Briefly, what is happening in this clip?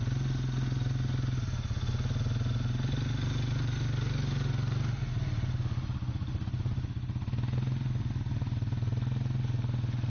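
Suzuki KingQuad ATV engine running steadily at low revs, with small rises and dips in pitch as the quad works through mud.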